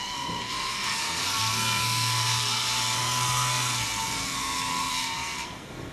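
Small electric propeller motors of a robotic blimp whirring up close. The whir swells about half a second in, a low hum joins in the middle, and it cuts off sharply near the end.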